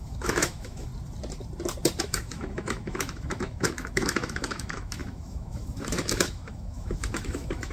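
Footsteps of a person and a dog crunching through dry leaf litter and twigs on a woodland floor: irregular crackles and snaps, some in quick clusters.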